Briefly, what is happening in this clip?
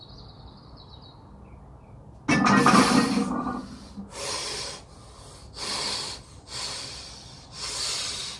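A lifter's forceful, straining breaths under a heavy 120 kg bench press.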